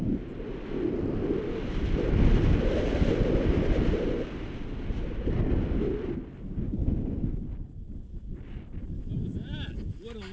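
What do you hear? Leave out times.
Loud, low rumbling wind noise from the airflow of a tandem paraglider flight buffeting the camera's microphone.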